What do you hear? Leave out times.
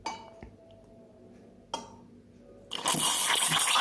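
A few light knocks and clicks from handling a stainless milk pitcher.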